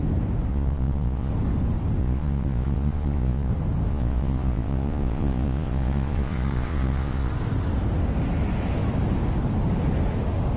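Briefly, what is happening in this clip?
Wind buffeting the microphone of a camera mounted outside a moving car, over a steady low rumble of tyres on a wet, slushy road. A few hissing swells rise and fade.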